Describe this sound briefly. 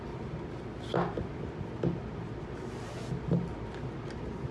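Small makeup items and their packaging being handled.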